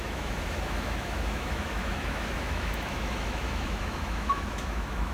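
Car engine idling, heard from inside the cabin as a steady low rumble with a faint hiss of outside noise.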